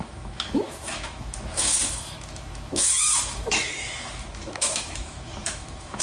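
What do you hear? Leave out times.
Plastic water bottles gripped in the teeth and tipped up to drink with no hands: a series of short, scattered noises of bottle handling, water and puffs of breath through the nose.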